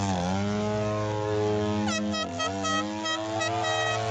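A motor runs with its pitch dipping and rising, then holding steady. From about two seconds in, a rapid warning beep sounds over it, about four beeps a second.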